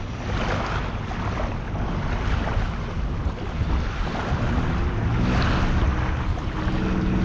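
Wind rumbling on the microphone over small waves lapping at the water's edge. From about five seconds in, a steady motor hum joins.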